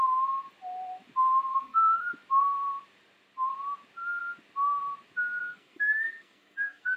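A person whistling an idle tune: a string of short notes, about two a second, mostly on one pitch with a few higher ones, and a quick run of falling notes near the end.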